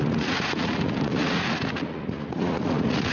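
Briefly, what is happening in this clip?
Aerial fireworks display.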